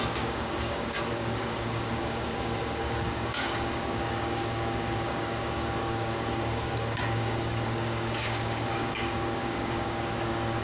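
A few scattered light knocks and clinks of kitchenware against a pan as pieces of lamb brain are put into the marinade, the sharpest about three seconds in, over a steady low hum.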